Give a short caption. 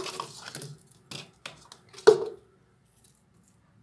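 Wooden chopsticks clicking and knocking against a sink and a plastic container as wet, bleach-soaked tissue is picked off the silicone seam.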